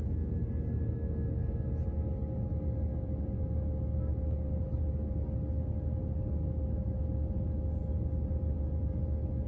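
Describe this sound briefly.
Cabin noise of an Airbus A320-232 climbing out, heard from a window seat beside the wing: a loud, steady rumble from its IAE V2500 turbofan engines with several humming tones.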